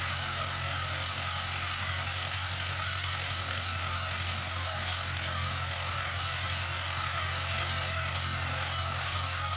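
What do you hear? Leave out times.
Mahindra 575 tractor's diesel engine running steadily with a low, even drone.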